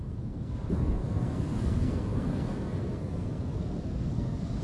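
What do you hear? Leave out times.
Ocean surf washing onto a sandy beach, with wind buffeting the microphone.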